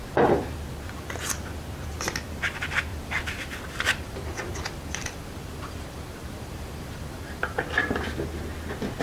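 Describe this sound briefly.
Hands handling a clear plastic tube case with metal end caps and its insert: scattered light clicks, taps and scrapes of plastic.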